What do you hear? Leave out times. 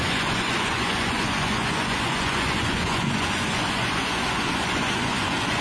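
Typhoon wind blowing hard across the microphone.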